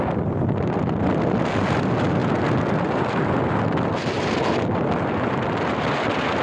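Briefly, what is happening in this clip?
Wind buffeting the microphone over the steady rumble of a moving vehicle and road traffic.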